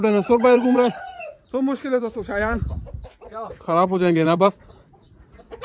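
Chickens clucking: quick runs of short repeated clucks, with a longer wavering call about three and a half seconds in.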